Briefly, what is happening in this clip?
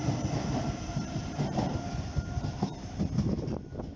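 Southeastern Networker electric multiple unit running past the platform: a low rumble and clatter of wheels on the rails with a high whine above.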